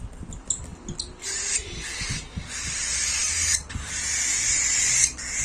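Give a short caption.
A hand-fed young cockatiel making its raspy, hissing food-begging call.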